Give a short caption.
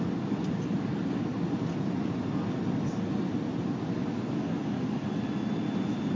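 Steady cabin noise of an Airbus A319 airliner descending to land, heard from a window seat beside the wing-mounted jet engine.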